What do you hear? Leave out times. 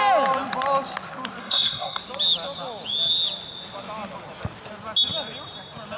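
Sharp thuds of a football being kicked and players shouting on the pitch.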